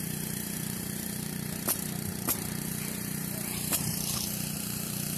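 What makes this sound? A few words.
nail gun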